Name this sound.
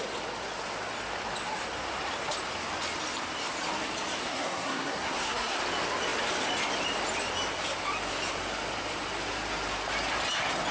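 train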